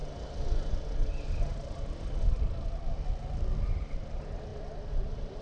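A light single-engine airplane's piston engine and propeller running on the ground at changing power, its tone wavering up and down, over a loud, uneven low rumble.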